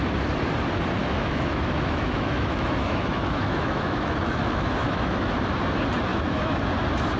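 Steady, even rushing of the Iguaçu Falls, a constant noise without breaks or separate events.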